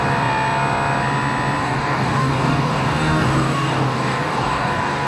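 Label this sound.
RC glider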